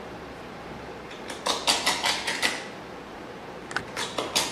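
A plumber's swivel-blade deburring tool scraping along the edge of a plexiglass plate, scoring it smooth: two quick runs of rapid scratchy strokes, one starting about one and a half seconds in and another near the end.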